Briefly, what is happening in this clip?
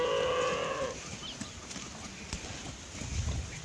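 Cattle mooing.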